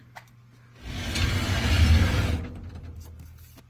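A brief rushing, scraping noise of about a second and a half, loudest in the middle, followed by a few faint clicks.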